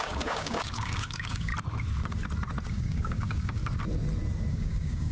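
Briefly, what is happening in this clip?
Water from a garden hose running into a stretchy rubber water-balloon toy as it fills: a steady low rushing.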